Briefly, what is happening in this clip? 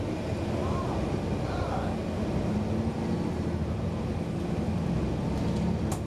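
Cummins ISL inline-six diesel engine of a NABI 416.15 transit bus, heard from the rear seats close to the rear-mounted engine: a loud, steady low drone with shifting low tones. Short rattles and clicks from the bus body come through now and then.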